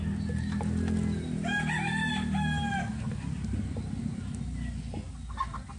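A rooster crows, a drawn-out call in several pitched steps about one and a half seconds in, and starts crowing again near the end. A single sharp knock, like a wooden spatula against the pan, comes a little past halfway.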